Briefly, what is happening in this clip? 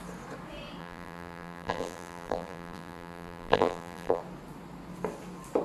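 Spatula knocking and scraping against a metal mixing bowl while thick cake batter is scraped out of it: about seven short knocks at irregular intervals.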